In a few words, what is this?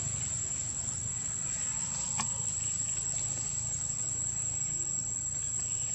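insect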